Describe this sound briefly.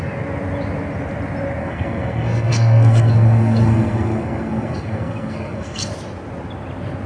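Outdoor ambience.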